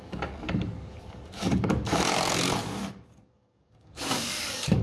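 Cordless impact driver hammering at the rusty bolts in a truck's wooden bed boards: a few light knocks, then two bursts of rapid rattling with a short pause between.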